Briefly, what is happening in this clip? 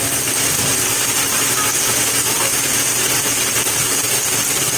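Tomato sauce with bell peppers and onions sizzling steadily in a cast-iron skillet.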